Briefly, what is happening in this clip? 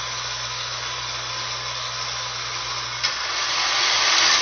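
Small electric motor and steel gearing of an Erector-set parachute jump model running with a steady hum.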